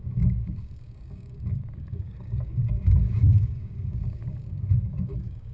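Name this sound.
boat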